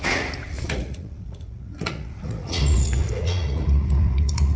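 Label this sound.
elevator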